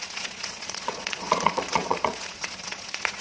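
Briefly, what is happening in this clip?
Cooked rice frying in a pan over high heat, a steady sizzle with small crackling pops, as a wooden spatula stirs and scrapes it in a run of short strokes.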